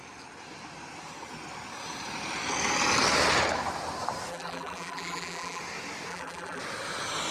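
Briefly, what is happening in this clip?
Highway traffic: a motor vehicle passes close by.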